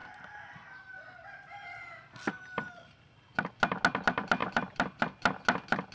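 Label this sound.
cleaver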